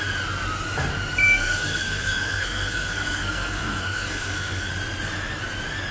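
Micro FPV quadcopter flying, its tiny motors giving a steady high whine that wavers slightly in pitch with the throttle and dips briefly about half a second in. A short high beep sounds about a second in.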